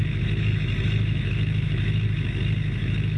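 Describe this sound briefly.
2004.5 LLY Duramax 6.6-litre V8 turbo diesel cold-started in winter.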